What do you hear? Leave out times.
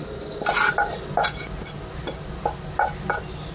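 Spatula scraping and tapping in a non-stick frying pan as fried rice is scooped out onto a plate, in short clusters of scrapes and knocks with pauses between.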